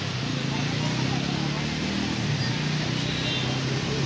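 Street ambience: a steady low motor hum, like a nearby vehicle engine running, under people talking in the background.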